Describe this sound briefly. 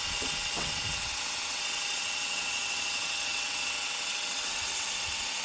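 24V cordless pressure washer running continuously: its small electric pump gives a steady whine under the hiss of the water jet spraying onto a dirty tile.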